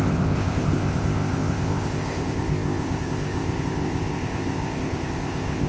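Electric inflatable blower running steadily, a constant low drone, as it fills and holds up an inflatable water slide.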